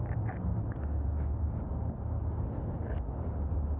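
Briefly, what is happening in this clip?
Yamaha FZ-09's inline-three engine running with a steady low rumble and some wind noise.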